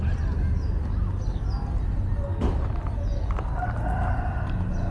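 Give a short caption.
Outdoor ambience.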